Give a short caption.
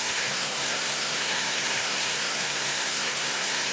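Small waterfall pouring over a curved stone weir from a lake into a rocky pool: a steady, unbroken rushing hiss of falling water.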